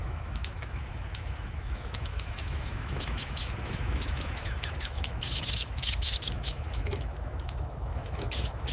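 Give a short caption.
Small songbirds at a bird feeder chirping.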